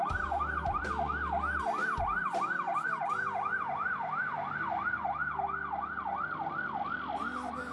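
Ambulance siren on a fast yelp, its pitch rising and falling about three times a second. It fades away near the end and cuts off shortly before the close.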